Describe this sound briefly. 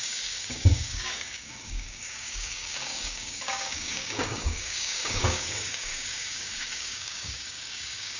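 Minced-meat kebab patties sizzling steadily in butter ghee on a cast iron grill pan.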